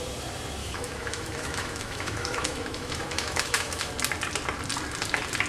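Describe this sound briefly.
Thread-coated paneer rolls deep-frying in hot oil: a steady sizzle full of fine crackling, with a slotted metal spoon clicking against the pan now and then.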